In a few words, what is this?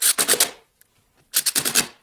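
impact driver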